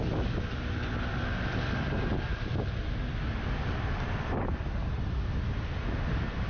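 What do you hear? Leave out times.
Wind rumbling on the microphone of a camera on a moving bicycle's handlebars, over the hiss of wet road and rain, with scattered small knocks from bumps in the pavement.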